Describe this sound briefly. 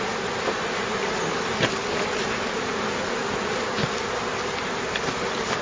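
Honeybees buzzing at the hives in a steady, continuous hum, with a few sharp clicks scattered through it.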